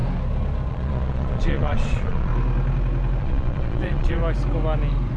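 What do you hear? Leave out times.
Zetor 7245 tractor's diesel engine running steadily as the tractor drives, heard from inside the cab.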